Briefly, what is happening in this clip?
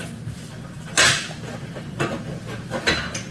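Pliers and stainless steel U-bolts clinking and knocking against an aluminum cart frame and axle as the U-bolts are pinched and worked down through the frame holes. Scattered sharp metal clacks.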